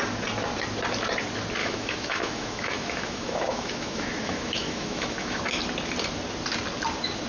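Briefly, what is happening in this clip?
A person chewing a mouthful of pasta, close to the microphone: soft, irregular wet clicks and smacks from the mouth.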